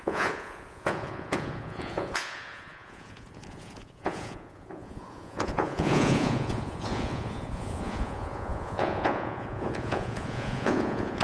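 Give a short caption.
Steel parts of a drywall lift clanking and knocking as its mast is fitted into the wheeled tripod base: a string of sharp metal knocks, some ringing briefly.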